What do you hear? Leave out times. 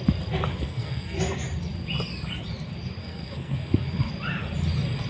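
Puppy eating from a bowl: faint, scattered small clicks of chewing and licking. Behind it there is a steady thin insect drone and a few short bird chirps.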